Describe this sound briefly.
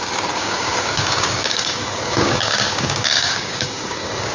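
Electric hand mixer running steadily as its beaters mash hot boiled potatoes in a speckled enamel pot, with frequent sharp clicks and knocks as the beaters strike the pot.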